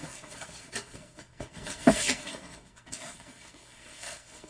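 Cardboard box being opened by hand: flaps scraping and rustling, with a sharper knock about two seconds in.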